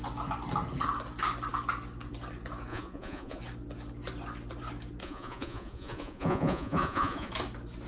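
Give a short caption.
A mixing utensil clinking and scraping against a glass mixing bowl as eggs are beaten into cookie dough, over a low steady hum. Scattered knocks run through it.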